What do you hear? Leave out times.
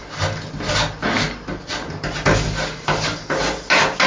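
A hand twisting the metal rose plate of a round-knob door lock counterclockwise to unscrew it.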